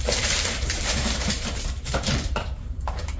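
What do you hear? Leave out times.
Plastic snack wrapper crinkling as it is handled and torn open.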